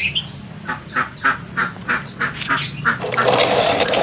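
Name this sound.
poultry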